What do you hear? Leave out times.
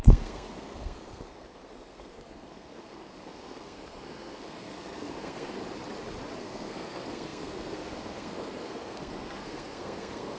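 A shallow mountain river, the Vorderrhein, rushing over a stony bed.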